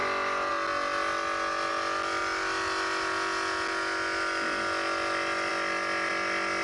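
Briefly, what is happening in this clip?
An electric motor runs steadily, blowing up a balloon.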